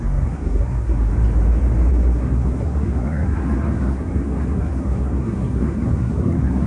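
Steady low outdoor rumble with no distinct events, of the kind left by wind and distant road traffic.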